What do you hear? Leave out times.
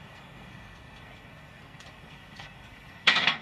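Steel hitch and tongue parts of a trailer-mounted cattle squeeze chute being unhooked by hand: light metal clicks and rattles.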